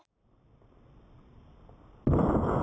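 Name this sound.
explosion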